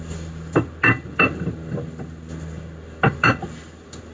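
Metal parts of a handbrake caliper clinking and knocking as they are handled on a workbench: a few short, sharp clinks, the loudest about a second in and again about three and a half seconds in.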